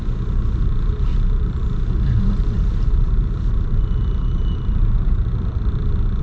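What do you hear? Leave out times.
Car idling in slow-moving traffic, heard from inside the cabin as a steady low rumble.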